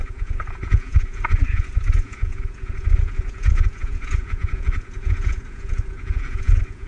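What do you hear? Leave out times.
Mountain bike riding fast over a rough dirt trail, heard from a camera mounted on the bike or rider: a constant low rumble full of knocks and rattles from bumps and roots, over a steady whirr.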